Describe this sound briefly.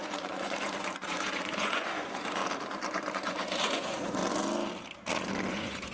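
Lola T70 race car's V8 engine running as it moves off at low speed, with the revs rising under throttle a couple of times. The sound breaks off abruptly at a few points.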